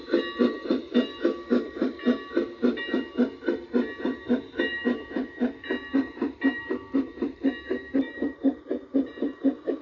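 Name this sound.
model train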